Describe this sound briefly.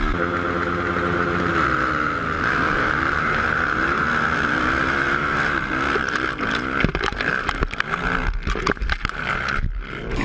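Racing quad ATV engines running hard on a dirt track, heard from an onboard camera, with the pitch rising and falling as the throttle opens and closes and the gears change.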